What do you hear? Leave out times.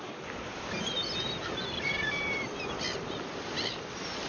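Ocean surf breaking and washing over rocks.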